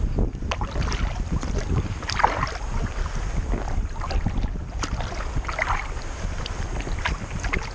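Wind buffeting the microphone in a steady low rumble, with a kayak paddle blade dipping and splashing into the water about every three seconds.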